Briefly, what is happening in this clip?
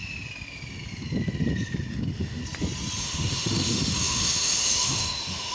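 Bicycle freewheel ticking as the bike coasts, the ratchet's clicking slowing so that its pitch slides downward, over the rumble of tyres on dirt.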